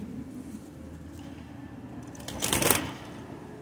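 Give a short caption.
Wet cockatiel rustling and shaking its feathers.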